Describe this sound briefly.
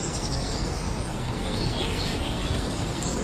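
Forest ambience: many small birds chirping and calling over a steady background hiss.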